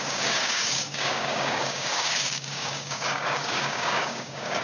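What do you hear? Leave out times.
Hands scooping, squeezing and dropping handfuls of dry crumbled concrete gravel and dust.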